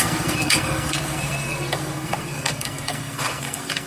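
A steady low hum with scattered sharp ticks and clicks, and brief faint high beeps roughly once a second in the first half.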